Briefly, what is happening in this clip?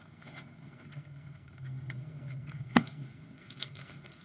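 A printed paper card handled by hand: rustling and crinkling paper with scattered sharp taps and clicks.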